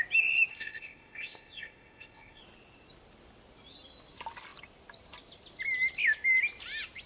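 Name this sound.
bird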